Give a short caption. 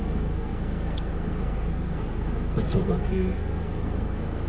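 Steady low rumble of a car idling, heard from inside the cabin while the car stands still.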